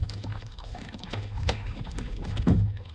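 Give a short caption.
Lake water lapping against a drifting bass boat's hull, with low wind rumble and a few sharp knocks on the boat.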